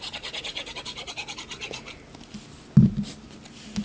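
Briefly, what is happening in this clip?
Adhesive being applied to a paper piece.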